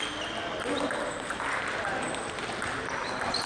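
Table tennis balls clicking off bats and table in quick, irregular taps, with background voices.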